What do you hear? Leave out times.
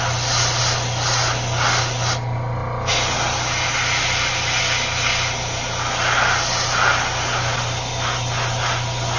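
Airbrush spraying paint.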